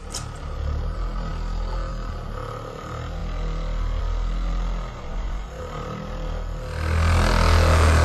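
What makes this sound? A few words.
engine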